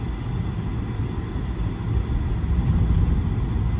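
Interior noise of a 1985 Mercedes-Benz 380SE under way: its 3.8-litre V8 and the tyre and road rumble make a steady low drone. It grows a little louder partway through.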